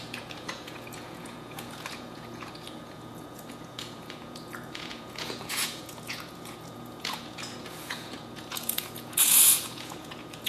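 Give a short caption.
Close-miked eating sounds from someone working through a seafood boil: chewing and biting.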